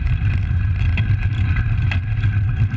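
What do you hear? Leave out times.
Steady low wind rumble and tyre-and-road vibration picked up by a handlebar-mounted camera on a moving Langster road bike.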